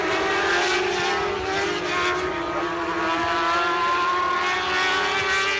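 Racing motorcycle engines at high revs, a loud continuous drone whose main tone eases slowly down in pitch while a higher tone rises in the middle.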